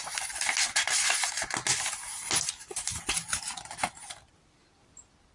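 A paper booklet being opened and handled: paper rustling with many small clicks and snaps, stopping about four seconds in.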